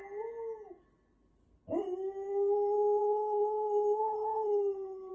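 A dog howling: one held howl that fades out about half a second in, then a longer one starting about one and a half seconds in, steady in pitch with a slight rise and fall, cut off suddenly near the end.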